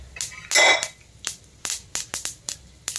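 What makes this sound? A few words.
mustard seeds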